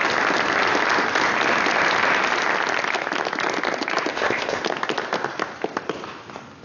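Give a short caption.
Audience in a hall applauding.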